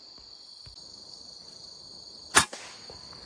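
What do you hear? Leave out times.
Insects trilling steadily with a high-pitched drone.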